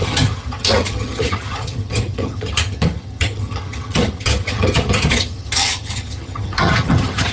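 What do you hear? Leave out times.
Plastic grille of an old bathroom ceiling exhaust fan being pulled down off the fan housing and its metal clips: irregular clicks, rattles and scrapes of plastic against metal.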